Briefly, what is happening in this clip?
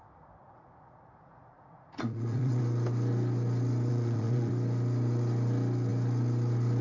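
A few small clicks while the tailstock is set.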